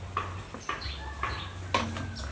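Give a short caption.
Plastic and metal bowls and basins being handled and knocked together.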